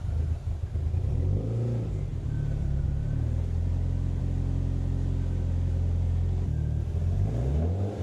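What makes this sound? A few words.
car engine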